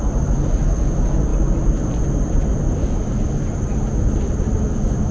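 Steady low outdoor background rumble with a faint, steady high-pitched tone above it.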